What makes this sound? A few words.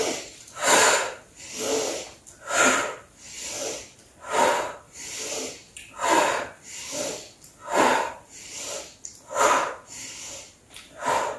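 breathing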